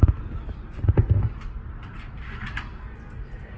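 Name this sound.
knocks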